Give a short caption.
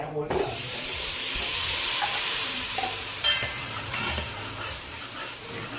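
Curry powder mixed with water hitting hot oil with browned garlic and pimento seeds in a pot.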